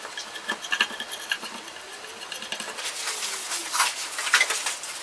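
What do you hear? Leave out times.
Soft, scattered scraping and small clicks of white grain filler being spread and worked into a Telecaster body with fingers and a plastic spreader.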